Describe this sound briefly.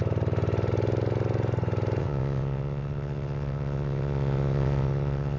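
Kubota GS280 single-cylinder gasoline engine running steadily with an even firing beat while it drives a high-pressure water pump.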